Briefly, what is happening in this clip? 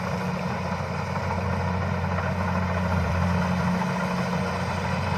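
Kubota DC-70 rice combine harvester's diesel engine running steadily while it cuts and threshes, a continuous low drone that swells and eases a little, with mechanical whir and rattle above it.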